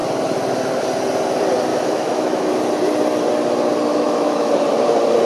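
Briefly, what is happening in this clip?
An aircraft passing over.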